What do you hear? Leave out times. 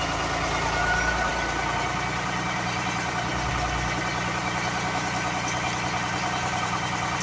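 US Jetting 4018 sewer jetter's engine and pump running steadily.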